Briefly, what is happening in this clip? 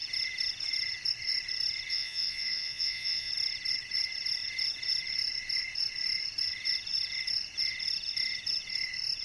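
Night insects, crickets among them, chirping together in a steady chorus.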